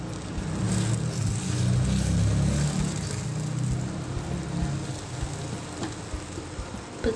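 Beaten egg sizzling as it fries in oil in a nonstick pan. A wooden spatula scrapes through it to break it into big pieces, with a sharp tap near the end.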